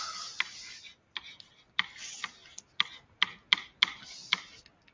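Stylus writing on a tablet screen: irregular light taps and short scratchy strokes as words are handwritten.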